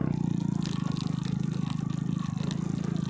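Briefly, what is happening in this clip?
Small motorcycle engine running under steady throttle, with light knocks and rattles from the rough path.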